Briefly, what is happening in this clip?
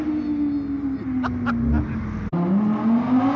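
Porsche 911 GT3 RS's naturally aspirated flat-six accelerating hard.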